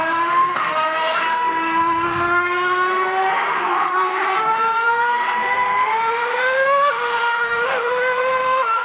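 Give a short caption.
2013 Formula One cars' 2.4-litre V8 engines running at high revs on track, with more than one car heard at once. The pitch climbs through each gear and drops sharply at the upshifts, several times over.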